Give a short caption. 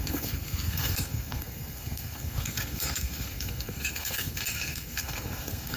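Scattered light clicks and clinks of camp cooking gear and utensils being handled, with a few sharper ticks.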